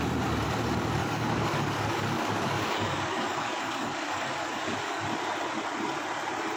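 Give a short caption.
Sonalika DI 50 tractor's diesel engine working steadily under load as its rotavator churns through a flooded paddy field.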